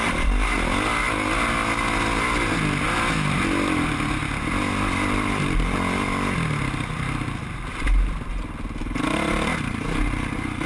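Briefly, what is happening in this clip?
Off-road motorcycle engine running, revving up and falling back again and again as the rider works the throttle along a trail, with occasional knocks and rattles from the bike over rough ground.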